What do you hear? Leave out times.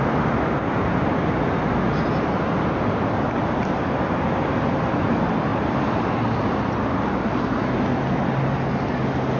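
Busy city street noise: a steady rush of road traffic with car engines, mixed with people's voices.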